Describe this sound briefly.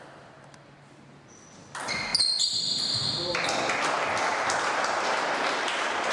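Table tennis ball hits, sharp pings with a short ring, in a quick rally.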